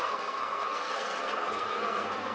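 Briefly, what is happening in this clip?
Rothenburg 4x6 horizontal metal-cutting bandsaw running on its stock blade and sawing through a 12 mm steel rod.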